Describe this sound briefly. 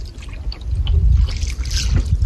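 Canoe paddling on a lake: paddle strokes dipping and pulling through the water, with small splashes and a few sharp clicks.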